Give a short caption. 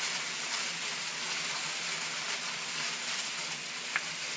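Small hail coming down hard, a dense steady patter on the ground.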